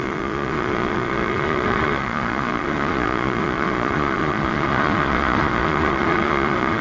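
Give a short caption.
Rusi Gamma 200 motorcycle engine pulling under riding wind noise. Its pitch climbs steadily and breaks off at each gear change.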